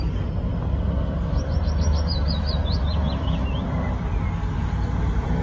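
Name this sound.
4x4 engine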